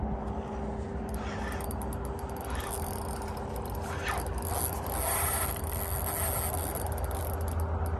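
Fishing reel being cranked to bring in line while fighting a hooked fish, with scraping, rubbing mechanical strokes over a steady low rumble.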